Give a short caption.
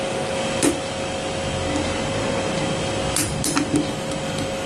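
Lock picking in an Abus Titalium 90/50, a six-pin padlock with spool pins: a hook pick and tension wrench working in the keyway.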